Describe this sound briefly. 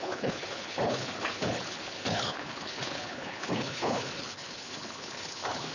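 Bhatura deep-frying in hot oil in a steel kadai: a steady sizzle, with a few brief louder strokes as a slotted spoon works the puffing bread in the oil.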